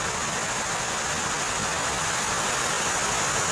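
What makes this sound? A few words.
lahar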